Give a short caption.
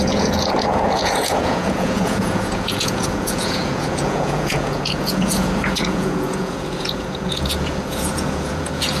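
Fingers plucking hair from a standard poodle puppy's ear canal.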